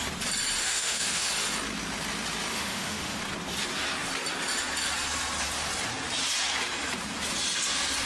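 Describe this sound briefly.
Concrete block making machine running: a steady low hum with several short hissing bursts at irregular intervals.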